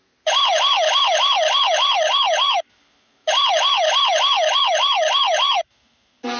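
Police car siren wailing in two bursts of about two and a half seconds each, its pitch swinging up and down several times a second. A deep, steady ship's horn starts near the end.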